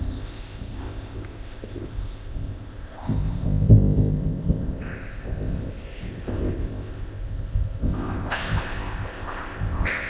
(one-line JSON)
{"title": "St Josef, Hamm, Germany - last piece from the organ noon lock-down", "date": "2020-04-12 11:55:00", "description": "inside a few people dispersed across empty benches, last piece from the organ, the organist packs up and leaves… noon, lock-down...", "latitude": "51.67", "longitude": "7.80", "altitude": "65", "timezone": "Europe/Berlin"}